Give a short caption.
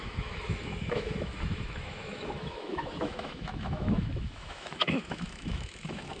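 Wind buffeting an action camera's microphone while riding a mountain bike, with rolling tyre and bike noise rising and falling unevenly.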